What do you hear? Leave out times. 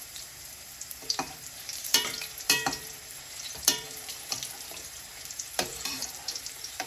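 Brinjal strips deep-frying in oil in a black enamel pan, a steady crackling sizzle. Over it come sharp knocks and scrapes of a metal slotted spoon against the pan as the fried pieces are lifted out.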